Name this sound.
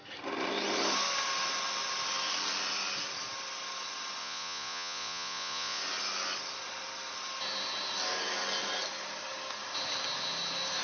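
power tools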